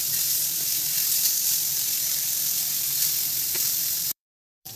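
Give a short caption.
Fish pieces sizzling in shallow hot oil on a flat iron tawa, a steady high hiss.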